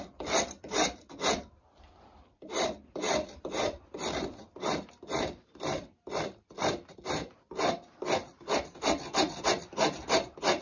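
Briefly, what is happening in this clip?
Hand rasp working a wooden banjo neck to shape.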